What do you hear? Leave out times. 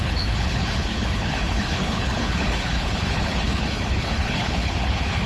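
Freight cars of a manifest train rolling past, a steady rumble of wheels on rail.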